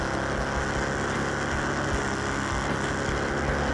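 Motorcycle engine running at a steady pace under way, with the rushing of wind and road noise over the action camera's microphone.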